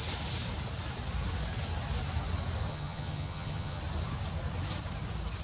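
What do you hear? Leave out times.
Steady high-pitched insect drone over a low rumble of wind on the microphone.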